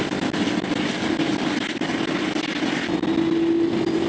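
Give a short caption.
Airbus A330-300 jet engines running as the airliner lands and taxis, sped up fourfold: a continuous dense roar.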